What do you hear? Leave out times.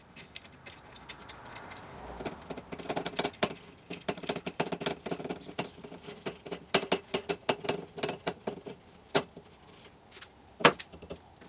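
Parts of a wooden frame saw being handled and fitted together on a workbench: the steel blade, wooden arms and metal tension rod clink and knock against each other and the bench. There are scattered single clicks and knocks.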